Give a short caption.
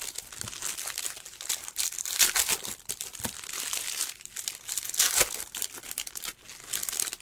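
Foil wrappers of Upper Deck hockey card packs being crinkled and torn open by hand: an irregular run of crackling rustles.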